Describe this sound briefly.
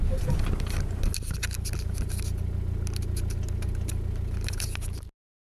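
A car driving over bumps, heard from inside the cabin: a low road rumble with irregular knocks and rattles from the suspension. This is the fault noise whose cause is being put to viewers to diagnose.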